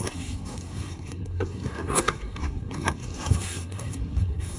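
Cardboard camera box handled and opened by hand: scraping and rustling of the lid and inner packaging, with a few sharp clicks and taps, the loudest about two seconds in.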